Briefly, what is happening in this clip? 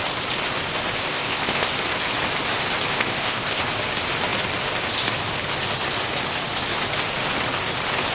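Steady autumn rain falling, with scattered close drops ticking now and then.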